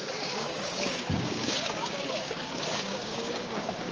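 Several people wading through shallow floodwater, their feet splashing in repeated swells of sloshing water.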